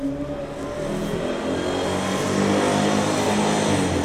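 A motor vehicle's engine running and growing louder.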